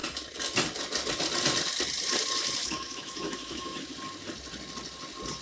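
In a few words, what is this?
sewing machine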